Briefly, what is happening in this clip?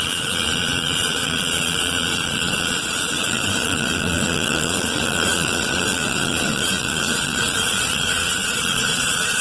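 Butane canister held upside down with its valve pin pressed in, so liquid butane sprays out of the valve in a steady hiss.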